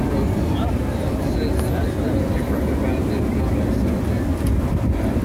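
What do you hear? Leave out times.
A person's voice addressing an outdoor crowd, too distant and indistinct to make out, over a steady low rumble of wind on the microphone.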